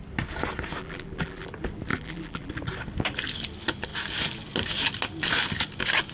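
A bare hand kneading and turning raw chicken pieces with spices in a plastic bowl: irregular wet squishing and light slaps, busier in the second half, with one sharp knock a little past the middle.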